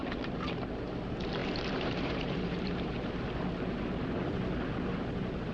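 Liquid pouring out of a soldier's canteen and splashing onto dry, sandy ground. It swells about a second in and tails off over the next couple of seconds, over a steady background hiss.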